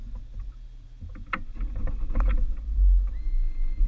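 Bow-mounted trolling motor being raised and stowed: several sharp knocks and clanks of its shaft and mount, over a low rumble that grows louder. A thin steady whine sets in near the end.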